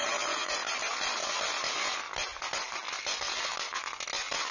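Glass marbles rolling down a wooden zigzag slope track and dropping into a stainless-steel bowl of marbles: a continuous rolling rush packed with rapid clicks and clinks of marble striking marble and metal.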